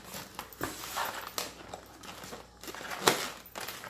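Foil wrapping and a takeout container being handled, crinkling and crackling in irregular bursts, with one louder crackle about three seconds in.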